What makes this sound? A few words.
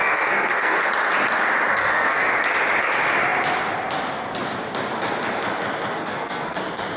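table-tennis ball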